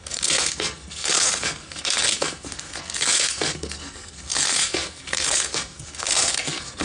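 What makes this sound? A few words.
slime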